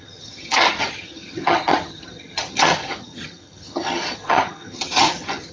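Kitchen knife chopping vegetables on a cutting board: sharp, irregularly spaced knocks about once a second.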